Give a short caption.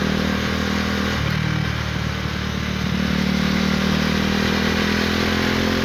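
KTM Duke 390's single-cylinder engine running through an Akrapovic Racing Line exhaust under way, its note falling and rising again several times as the throttle is eased and reopened through the gears.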